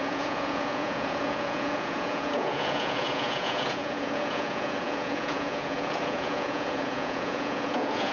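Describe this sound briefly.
Huron NU3 milling machine running under power, its motor and drive giving a steady mechanical whine. A higher hiss comes and goes several times over it.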